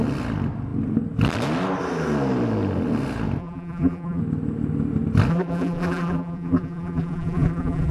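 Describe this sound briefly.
The BMW M3 F80's twin-turbo straight-six is being revved while standing still, through a Fi Exhaust valvetronic catback with catless downpipes. The engine is blipped up and down repeatedly, with sharp cracks as the revs drop.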